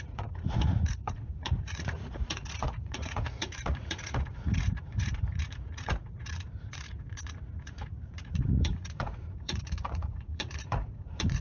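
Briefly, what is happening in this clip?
Socket ratchet clicking in quick irregular runs as the 15 mm oil pan drain plug is screwed back in and snugged up, with a few dull knocks of the tool against the pan.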